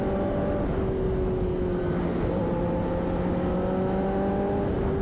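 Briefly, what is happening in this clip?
A liter-class (about 1000 cc) sport motorcycle's engine running under way at road speed, its pitch climbing slowly and stepping back down a few times. A steady rush of wind noise runs underneath.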